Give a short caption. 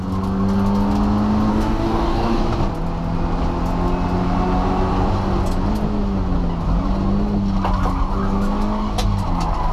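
A naturally aspirated 160 hp Subaru Impreza's flat-four boxer engine heard from inside the cabin, driven hard on a track. The revs climb and drop again and again through the gears and corners, with brief dips in level as the driver lifts or shifts.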